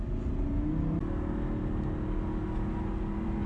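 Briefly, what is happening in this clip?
Lamborghini Gallardo's V10 engine heard from inside the cabin, pulling under acceleration and cruising: its pitch climbs and drops back several times at the gear changes, holding steady in between.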